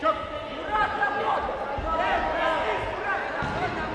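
Echoing sports-hall sound during a Muay Thai bout: short calls and chirps throughout, with a sharp knock just after the start and low thuds from the ring about halfway and near the end.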